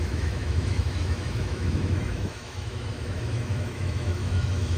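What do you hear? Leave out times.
Double-stack intermodal well cars rolling past on the rails.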